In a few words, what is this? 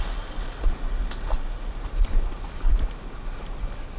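surf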